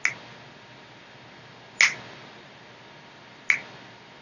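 Three single finger snaps, sharp and short, spaced about a second and a half to two seconds apart. Each snap is picked up by a microphone as a sound-input trigger that fires a lighting cue.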